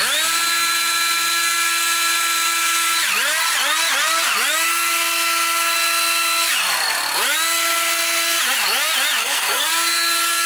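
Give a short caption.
Small petrol engine running at high speed while cutting very tall, dense grass. Its pitch drops sharply and climbs back several times.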